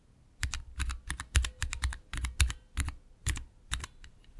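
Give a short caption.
Typing on a Cherry MX mechanical keyboard: fast runs of clacking keystrokes broken by short pauses.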